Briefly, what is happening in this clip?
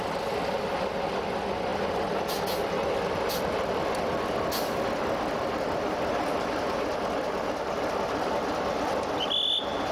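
LDH1250 diesel-hydraulic shunting locomotive running steadily as it moves slowly past on shunting duty.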